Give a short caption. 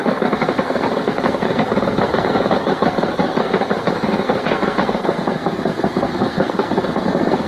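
Railroad motor cars' two-stroke gasoline engines idling, a fast, steady run of firing knocks.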